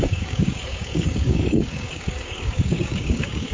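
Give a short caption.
Wind buffeting the microphone of a camera carried on a moving bicycle.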